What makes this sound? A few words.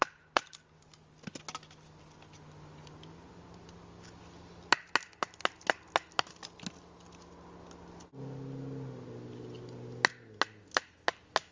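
wood splitting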